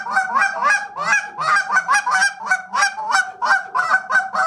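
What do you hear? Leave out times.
A hand-held goose call blown in a fast, rhythmic string of short honks.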